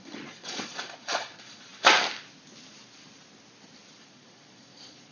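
Dog nosing at a food bowl at the foot of a metal gate: a few rustles and snuffles, a sharp knock as the bowl is knocked flat, and a louder short scrape or sniff about two seconds in, then quiet.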